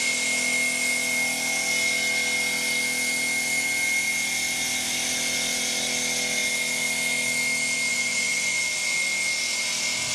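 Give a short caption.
Water-cooled diamond circular saw blade of a CNC stone profiling machine cutting along a granite slab, with a steady high-pitched whine over a constant hiss of blade and spray.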